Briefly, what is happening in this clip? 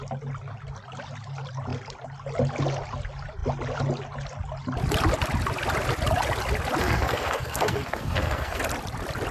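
Water trickling and gurgling along a small trimaran's hull as it sails slowly in light wind.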